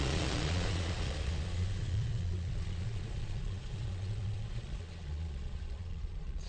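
Low, steady rumble of a Robalo 246 Cayman running on the water, engine and wind noise mixed, easing off somewhat toward the end. Two or three sharp clicks near the end.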